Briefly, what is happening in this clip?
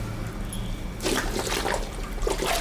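Cloth floor mats being dunked and pressed by hand into a plastic bucket of soapy detergent water: irregular splashing and sloshing in bursts, with a few short pauses.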